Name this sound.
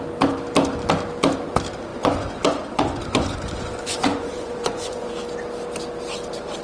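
drill press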